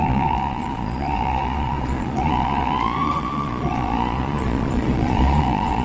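Emergency vehicle siren sounding in a repeating cycle: each tone sweeps up quickly, then holds steady for about a second before the next one starts. Steady city-traffic rumble underneath.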